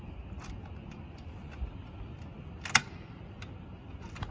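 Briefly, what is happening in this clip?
Keys jangling and a key being worked into a glass shop door's lock.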